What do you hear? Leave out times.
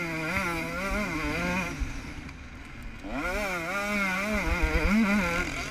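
KTM SX 125 two-stroke motocross engine revving hard in repeated surges and dropping off between them as the bike is ridden around a dirt track, with the pitch wavering over the bumps.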